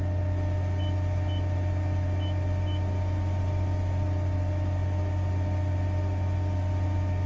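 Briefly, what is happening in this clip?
Carry deck crane engine idling steadily, heard from inside the cab.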